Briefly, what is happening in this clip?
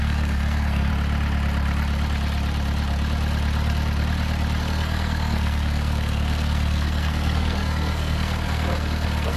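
Engine of a small handlebar-steered off-road vehicle running steadily while riding along a forest track, a constant low drone.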